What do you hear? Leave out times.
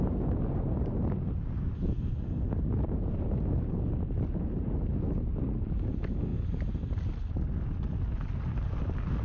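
Heavy wind buffeting a helmet-mounted action camera's microphone on a fast mountain bike descent, with mountain bike tyres and frame rattling over dirt and loose rocks in scattered knocks.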